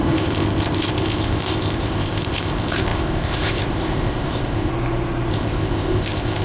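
Plastic snack-bar wrapper crinkling and rustling as it is handled, a run of sharp crackles that dies away about four seconds in, with one more near the end. A steady low hum runs underneath.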